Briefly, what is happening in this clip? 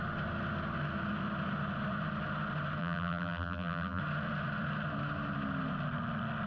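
Onboard sound of a motorcycle engine on a racetrack. The engine note climbs and drops several times as the rider opens and closes the throttle through the corners.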